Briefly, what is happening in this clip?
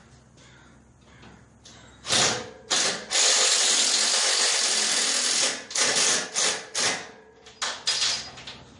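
Power drill working through aluminum diamond plate into the steel trailer frame to fasten it down with self-drilling tech screws.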